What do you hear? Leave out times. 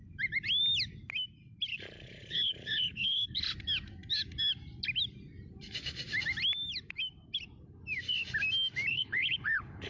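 Oriental magpie-robin (white-breasted 'kacer daput' form) singing hard: quick runs of short, sharp, slurred whistles and chattering notes, in bursts broken by brief pauses.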